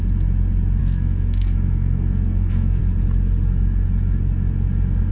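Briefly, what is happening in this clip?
Steady low drone of a semi truck's diesel engine idling, heard inside the cab, with faint scattered crackles of eggshell being peeled off a hard-boiled egg by hand.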